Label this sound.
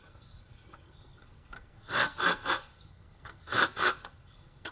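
cordless drill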